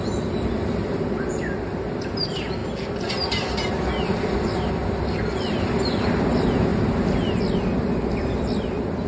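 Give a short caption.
Steady wash of surf.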